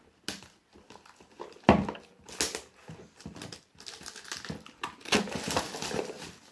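Plastic shrink-wrap being cut and then peeled and crinkled off a cardboard box by hand, with a few light clicks and a sharp knock about one and a half seconds in. The crinkling becomes dense and continuous from a little past halfway.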